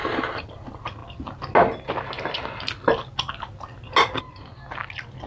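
A wooden skewer clinking and tapping against ceramic bowls as food is speared and dipped in sauce: a string of short sharp clinks, the loudest two about one and a half and three and a half seconds in, with some chewing between them.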